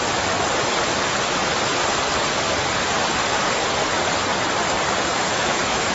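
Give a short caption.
Steady rushing of a mountain stream flowing over a stony bed.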